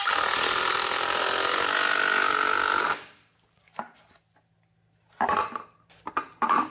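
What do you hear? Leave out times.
Hitachi WH14DBAL cordless impact driver driving a screw into a wooden board.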